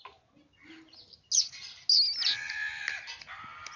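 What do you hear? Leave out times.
Muscovy ducklings peeping in short high chirps.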